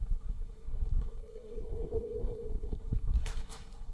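A single steady pure tone held for nearly three seconds, with several low knocks and thumps around it and a short hissy burst near the end.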